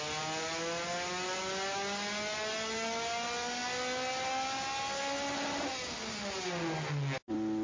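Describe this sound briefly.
Supercharged Honda K20 engine in a Civic EG hatch on a chassis dyno, making two full-throttle pulls.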